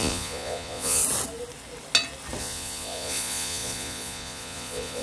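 Boiled dasheen, eddoes and sweet potato with blended seasoning sizzling faintly in hot oil in a pot while a spoon stirs them. There is a short louder scrape about half a second in and a single sharp click of the spoon just after two seconds.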